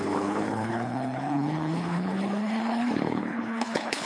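BMW M2's turbocharged straight-six accelerating hard, its note rising steadily for about three seconds. Then it lifts off, and near the end a rapid string of exhaust pops and crackles starts.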